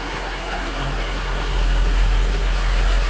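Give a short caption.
Onboard audio from an FPV quadcopter in flight.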